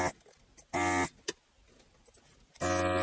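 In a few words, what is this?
desoldering gun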